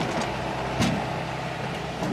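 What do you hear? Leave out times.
Bobcat T300 compact track loader's diesel engine running steadily under load while its steel bucket scrapes through broken driveway rubble, with scattered clatters and knocks of chunks shifting.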